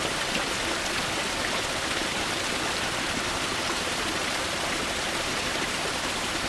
Mizarai, Lithuania, waterfall
Little waterfall. Seems like it is spring falling metres down and running to the river Nemunas